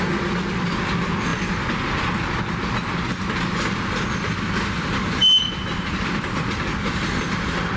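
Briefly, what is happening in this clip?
Empty boxcars of a long freight train rolling past, their wheels making a steady, loud running noise on the rails.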